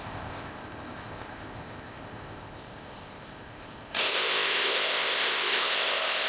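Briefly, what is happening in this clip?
Cleaning machinery in turn. First a fire engine runs with a deep rumble under the hiss of water spraying.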